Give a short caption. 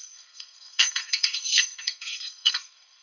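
Metal spoon clinking and scraping against a stainless steel saucepan and a glass bowl, in four short clusters, as orange peel and cinnamon leaves are fished out of the water.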